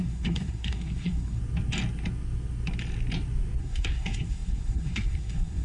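Wrench tightening an RV water heater's plastic drain plug back into the tank: scattered sharp clicks of the tool on the fitting, a few a second at uneven intervals, over a steady low rumble.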